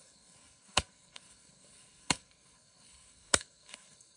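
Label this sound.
hand tool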